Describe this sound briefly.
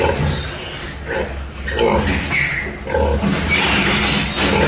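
Newborn piglets and their sow grunting and squealing while the piglets suckle at her teats.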